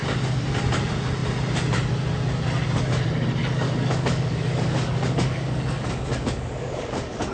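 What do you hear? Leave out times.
Class 68 diesel locomotive's Caterpillar V16 engine hauling the train at speed, a loud steady low drone, with the wheels clicking irregularly over rail joints.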